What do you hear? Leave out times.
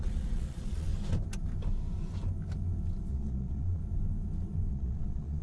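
Car driving slowly, heard from inside the cabin: a steady low rumble of engine and tyres.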